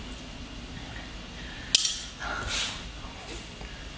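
A raw sea anemone being bitten into and slurped, a short wet mouth sound, with a single sharp click just before it.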